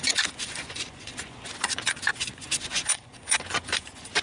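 Steel combination wrench clinking on an engine mount bolt as it is turned out a couple of flats at a time: a series of irregular sharp metal clicks.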